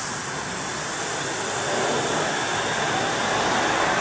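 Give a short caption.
Shonan Monorail suspended, rubber-tyred monorail train running along its overhead guideway.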